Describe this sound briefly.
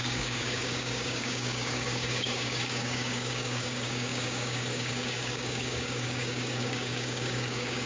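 Trout pieces deep-frying in a stainless steel pan of hot oil: a steady, vigorous sizzle and bubbling, with a few light ticks.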